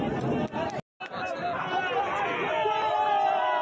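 A crowd of protesters, many voices talking and shouting over one another. The sound cuts out completely for a moment about a second in, then the crowd comes back, with held, raised voices toward the end.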